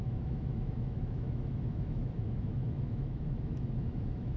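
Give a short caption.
Steady cabin noise of an Airbus A350-900 climbing out after takeoff, heard inside the cabin from a window seat behind the wing: the Rolls-Royce Trent XWB engines and the airflow past the fuselage make a loud, even rumble, with a faint steady hum above it.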